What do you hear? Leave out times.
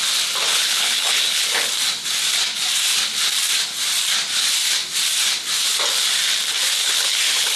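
Egg and rice sizzling in an iron wok pan, with a spatula repeatedly scraping and chopping against the iron and the rice being tossed.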